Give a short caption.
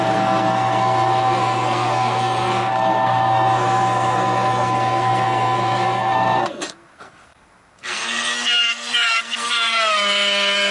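A drill press motor runs steadily while its bit bores cavity holes in a solid-wood guitar body.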